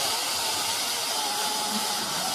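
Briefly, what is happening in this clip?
Angle grinder converted to a chainsaw, with an Oregon Double Guard 91 bar and chain, running steadily with a high hissing whir.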